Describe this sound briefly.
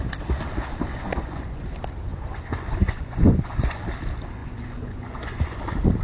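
Wind buffeting the microphone in repeated gusts over a steady background of water noise.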